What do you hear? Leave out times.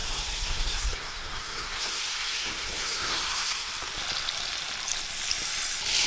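Chicken pieces sizzling as they fry with onions and green chillies in a pan over a wood fire, stirred at times with a spatula.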